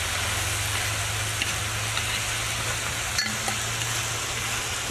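Chicken, beans and vegetables sizzling steadily in oil on a steel saj pan over a wood fire, with a few light clicks of a metal spoon stirring against the pan.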